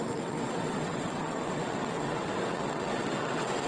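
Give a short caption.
São Paulo Metro Line 1 train moving through the underground station, a steady rumble of wheels on rail.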